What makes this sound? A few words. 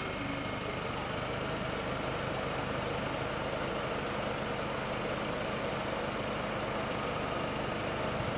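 crossing bell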